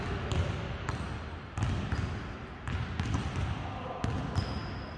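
Basketball bouncing and being dribbled on a gym court: a string of sharp, irregular knocks over the low hubbub of the game.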